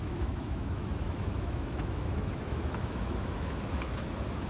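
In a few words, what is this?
keys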